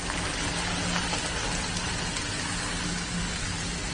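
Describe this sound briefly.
Cabbage and shiitake sizzling in a nonstick frying pan with shiitake-soaking water just added, the hiss slowly dying down as the liquid cooks off.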